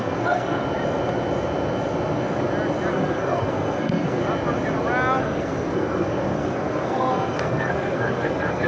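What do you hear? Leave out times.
Distant voices and calls of football players and coaches on an open field over a steady low outdoor drone.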